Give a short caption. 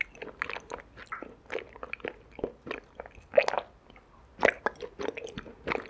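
Close-miked chewing of a mouthful of raw honeycomb with tapioca pearls.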